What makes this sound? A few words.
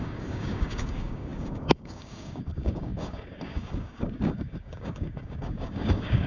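camera handling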